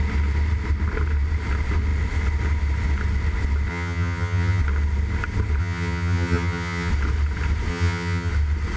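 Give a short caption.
Grumman Ag Cat biplane's engine and propeller running steadily on a landing approach, mixed with heavy wind rush over the boom-mounted camera.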